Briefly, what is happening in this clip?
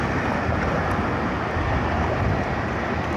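Fast-flowing river rushing over rocks and small rapids: a steady wash of water noise.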